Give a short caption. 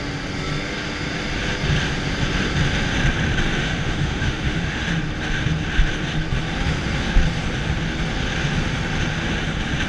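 Arctic Cat snowmobile riding along a trail at speed.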